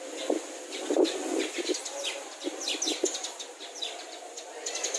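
Cloth rubbing compound over a plastic car headlight lens, with a few soft knocks, the loudest about a second in.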